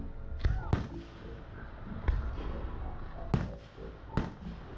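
Fireworks going off: five sharp bangs of aerial shells bursting, the loudest two close together about a second in and the rest spread over the next few seconds.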